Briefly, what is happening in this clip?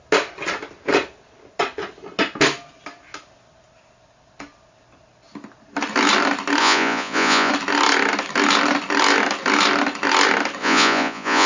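Hard plastic parts of a Toshiba VC-8300 canister vacuum cleaner being handled and fitted together: clicks and knocks.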